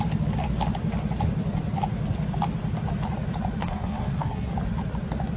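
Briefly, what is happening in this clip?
Hooves of several police horses clip-clopping at a walk on tarmac, the strikes growing sparser and fainter as the horses move away, over a steady low rumble.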